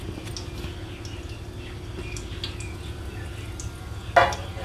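Whole spices (cinnamon, cloves, cardamom and bay leaves) sizzling faintly in oil in a large aluminium pot, with scattered light crackles. A short, louder noise comes near the end.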